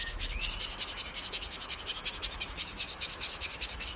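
A paintbrush scrubbing rapidly back and forth in short, even scratchy strokes, about eight a second, as tempera paint is worked.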